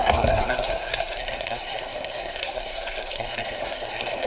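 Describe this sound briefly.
Underwater sound picked up by a submerged camera: a steady mechanical hum carried through the water, with two louder swells and a few low, muffled thumps.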